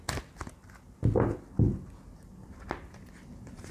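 A tarot deck being handled in the hand: a few short, crisp snaps and taps of the cards as the deck is shuffled and squared.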